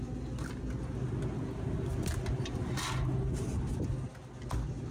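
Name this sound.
truck engine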